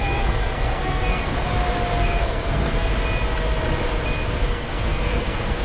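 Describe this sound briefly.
Cab noise of a 2010 Pierce Velocity fire engine cruising at highway speed, with a steady low drone from its Detroit Series 60 diesel and the road.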